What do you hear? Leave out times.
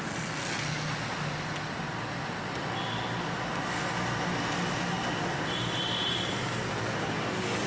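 Steady road traffic noise with motorbike engines running, a continuous low hum under a hiss of passing vehicles.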